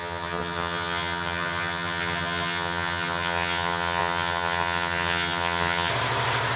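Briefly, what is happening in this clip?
Irish Rail 071 class diesel-electric locomotive.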